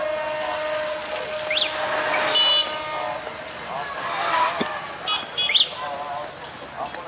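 A diesel locomotive's horn sounds one long steady note for about four seconds as the train approaches, with a short high-pitched toot about two seconds in. People's voices can be heard alongside.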